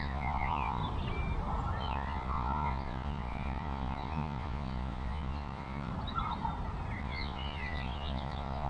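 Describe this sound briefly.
Birds singing and calling: many quick high chirps and warbles.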